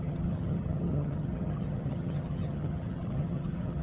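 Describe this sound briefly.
Steady low outdoor rumble, with a few short sharp strikes of a golf club hitting into bunker sand.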